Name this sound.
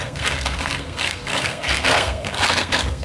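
plastic glove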